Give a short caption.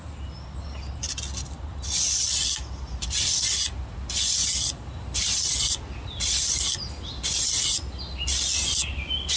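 A steel knife edge is drawn back and forth across an 800-grit abrasive sharpening block, each pass a short gritty hiss.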